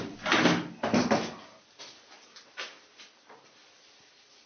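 Handling noise of a Makita cordless chainsaw and its batteries being slid and set down on a wooden workbench: knocks and a scrape, loudest in the first second and a half, then a few faint taps.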